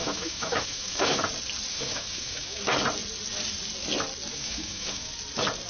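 Flattened rice (poha) frying in oil in a metal kadai with a steady sizzle, while a metal spatula stirs and scrapes against the pan in strokes about once a second. The dish is nearly cooked.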